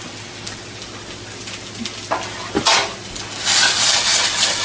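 Two sharp knocks, such as a utensil against a pan, then sliced meat sizzling in a stainless frying pan from about three and a half seconds in, over a faint steady hum.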